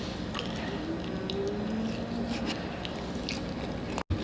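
Close-up chewing of food, with short wet mouth clicks a few times.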